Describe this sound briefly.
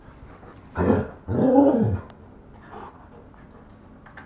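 Border collies play-fighting.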